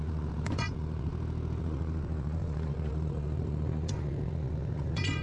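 An engine idling steadily with a low, even hum, and two short high-pitched sounds, one about a second in and one near the end.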